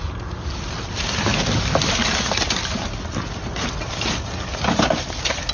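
Rustling and scuffing from someone moving about outdoors, louder about a second in, with a few sharp clicks.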